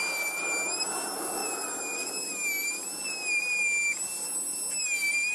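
Handheld power cutting tool running with a high, steady whine, its pitch dipping briefly several times as it bites into the plastic front bumper end to trim clearance for larger tyres.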